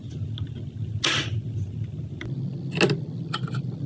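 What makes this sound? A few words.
bolt latch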